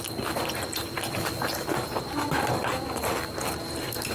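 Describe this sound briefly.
Close-miked eating with the hands: chewing and mouth smacks, with wet clicks from fingers working curry and rice, in a dense stream of small clicks. A faint steady high tone sits underneath.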